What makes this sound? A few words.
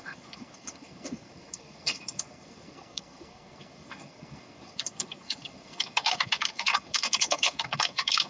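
computer keyboard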